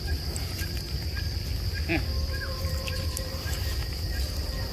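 Insects droning steadily at one high pitch, over a low outdoor rumble, with a few faint short calls in the background.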